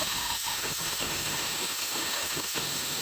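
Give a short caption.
Kitchen tap running steadily into a bowl of raw chicken pieces in a stainless-steel sink as they are rinsed by hand, with small splashes and knocks of the pieces and bowl.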